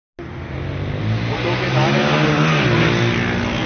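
A motor vehicle engine running. Its pitch holds steady, then falls about three seconds in.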